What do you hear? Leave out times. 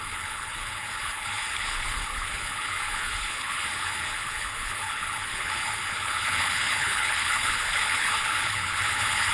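Steady hiss of sliding fast downhill on a groomed snow trail, swelling and easing slightly with speed, with wind rumbling on the microphone.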